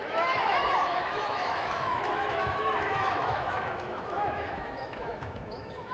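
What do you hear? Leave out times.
Basketball game ambience in a gym: a ball dribbling and bouncing on the hardwood floor under a steady murmur of crowd and player voices.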